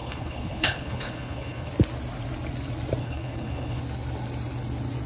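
Oil sizzling steadily in a wok as battered banana slices (maruya) fry, with a few sharp clicks, the loudest about a second in and at two seconds.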